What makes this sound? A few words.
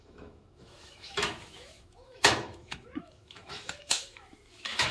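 impact driver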